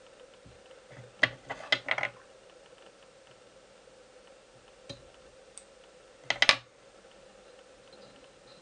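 Small clicks and taps of fly-tying tools and materials handled at a vise: a quick run of clicks about a second in, two single ticks, then another short run of clicks, over a faint steady hum.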